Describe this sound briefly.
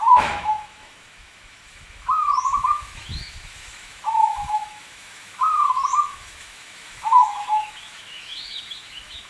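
Zebra dove (perkutut) cooing.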